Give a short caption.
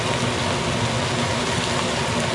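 Shrimp shells and fish bones cooking hard in a stainless stock pot on the stove: a steady bubbling hiss with faint crackles, over a low steady hum.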